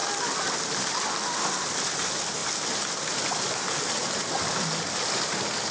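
Steady hiss of falling and splashing water from the sprays and fountains of a children's water park.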